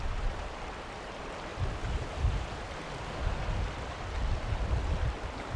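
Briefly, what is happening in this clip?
Steady rush of flowing creek water.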